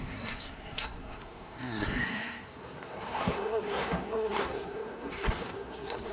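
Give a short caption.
An insect buzzing.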